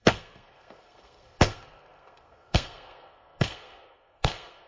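Five 9mm pistol shots fired at a car door, roughly a second apart and coming a little quicker toward the end. Each is a sharp crack that trails off in a short echo.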